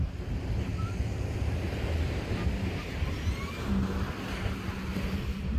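Surf washing onto a sandy beach, with wind buffeting the microphone, plus a low steady hum that comes and goes.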